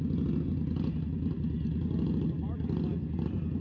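Motorcycle engine running steadily at low revs close by, its rumble holding even without revving up or down. Faint voices of onlookers come through briefly near the middle.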